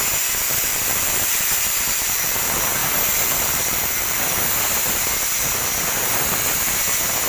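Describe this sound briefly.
Electric angle grinder with a thin cut-off wheel cutting through a steel tube in one long, steady cut.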